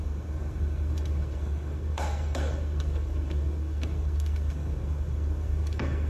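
Click-type torque wrench on cylinder head bolts: sharp clicks, two in quick succession about one and a half seconds in and one more near the end, as each bolt reaches its set torque of around 28 newton metres, with a few faint ticks between.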